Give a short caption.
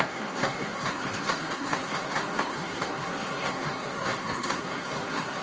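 A treadmill running with a steady motor whine and belt noise, and a dog's footfalls landing on the moving belt in a steady trotting rhythm.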